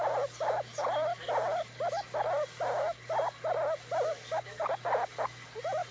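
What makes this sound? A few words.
guinea pig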